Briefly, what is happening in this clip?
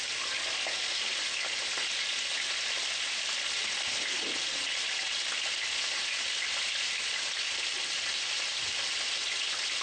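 Fish frying in bubbling oil in an electric pan.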